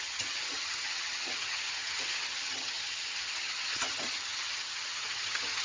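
Cauliflower stalks, eggplant and potato sizzling steadily in a metal kadai while a metal spatula stirs them, knocking and scraping against the pan a few times.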